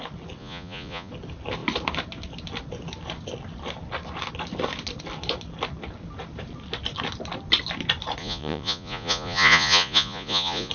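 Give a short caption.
Close-miked eating sounds: chewing and mouth noises.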